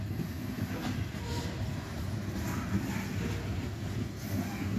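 Loaded coal cars of a freight train rolling past close by: a steady heavy rumble of steel wheels on rail, broken by recurring clacks as the wheel sets pass over the rail.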